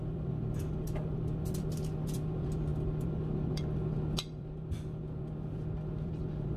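Steady low hum with scattered light ticks and one sharper click about four seconds in, from a foil-lined comal heating over a freshly lit stove burner.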